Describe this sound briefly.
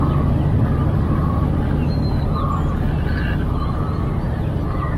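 Birds chirping and calling, short repeated notes, over a steady low rumble.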